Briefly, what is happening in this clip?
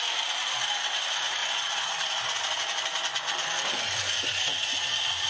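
Hand angle grinder converted into a circular saw, running steadily with a high whine as it finishes a cut through 15 mm plywood and keeps running.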